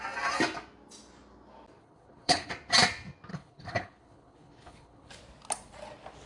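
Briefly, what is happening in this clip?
Stainless-steel cookware clattering: the inner pot and lid of a Tatung electric cooker scraping and knocking as they are handled.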